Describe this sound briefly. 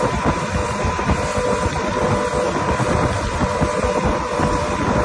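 Motorboat running at speed.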